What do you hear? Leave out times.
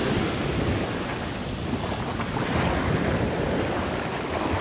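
Ocean surf breaking and washing up the sand, with wind buffeting the microphone.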